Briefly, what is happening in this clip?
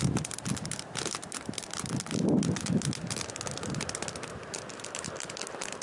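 Wood campfire crackling and popping in dense, rapid sharp snaps.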